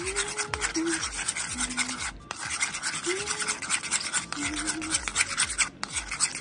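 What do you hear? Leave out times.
Metal spoon scraping round a ceramic bowl while stirring a thick mayonnaise sauce, a steady run of quick, rasping strokes.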